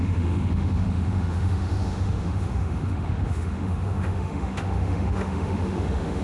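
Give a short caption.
Road traffic going by with a steady low engine hum.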